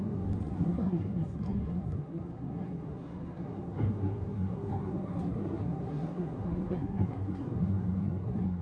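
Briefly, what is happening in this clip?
Izukyu Resort 21 electric train heard from inside the front of the car, running slowly with a steady rumble and hum.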